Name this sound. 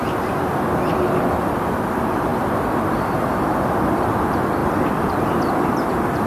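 bird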